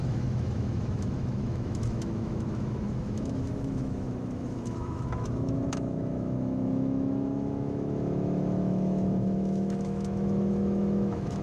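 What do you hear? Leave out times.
Golf 7 GTD's two-litre turbodiesel four-cylinder heard from inside the cabin under hard acceleration. Its pitch climbs steadily and falls back several times as the car shifts or eases off, over a constant rumble of tyre and road noise.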